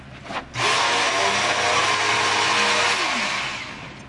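A cheap handheld rotary tool with a cutting wheel, switched on about a second in, runs at full speed with a high whine and hiss. Its pitch slides down and it winds off near the end. The owner calls the tool super duper underpowered.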